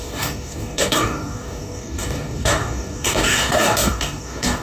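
Scattered metallic clinks and knocks from a steel pan of freshly popped popcorn on a gas stove, as the pan is uncovered and the popcorn is turned with metal tongs. The strikes come irregularly, roughly one a second, and a few ring briefly.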